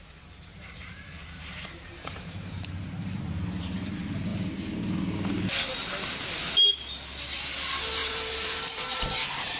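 A low engine-like hum that grows steadily louder and cuts off abruptly; then a steady hiss of water spraying from a washing hose onto a motorcycle, with a sharp click and a short horn-like tone.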